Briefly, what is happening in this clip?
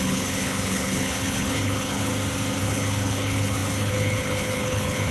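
Yanmar 8LV 370 hp V8 turbo diesel running hard with the boat under way, heard loud through the open engine hatch.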